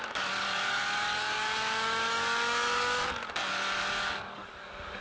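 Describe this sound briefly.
Lamborghini Gallardo Spyder's V10, heard from the open cabin, accelerating gently with its pitch climbing slowly.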